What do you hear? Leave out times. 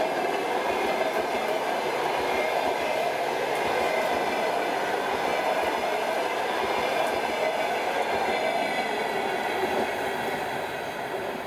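Passenger train coaches rolling past at speed: a loud, steady rush of wheels on rails.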